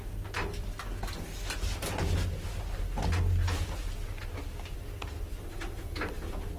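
Handling noise on a handheld camera: scattered clicks and knocks over a low rumble, with a louder bump a little over two and a half seconds in.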